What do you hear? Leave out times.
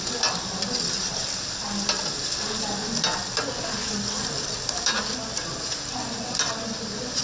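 Tteokgalbi (Korean minced short rib patties) sizzling as they cook on a hot surface.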